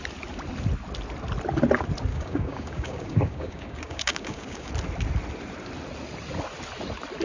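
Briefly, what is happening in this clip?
Wind rumbling on the microphone by the sea, with scattered clicks and rustles as a mesh keep net holding fish and a crab is handled.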